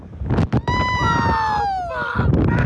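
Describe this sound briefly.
Two women screaming on a slingshot ride, about four long screams that each fall in pitch, with short breaks between them.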